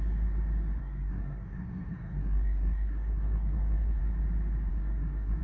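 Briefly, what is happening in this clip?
Steady low rumble of a car on the move, heard from inside the cabin, with two brief dips in level early on.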